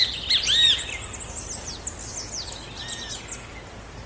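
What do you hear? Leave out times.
Great kiskadee (bem-te-vi) calling in about five loud bursts of harsh, arched notes, with thinner high chirps between them.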